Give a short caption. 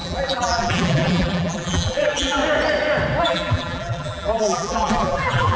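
Indoor volleyball rally in an echoing gym: the ball struck again and again by players' hands and arms, amid players' shouts and chatter.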